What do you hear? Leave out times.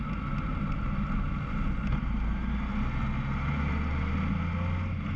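Motorcycle riding downhill at road speed, the engine note rising and falling with the throttle through the bends, over a heavy low rumble of wind on the microphone.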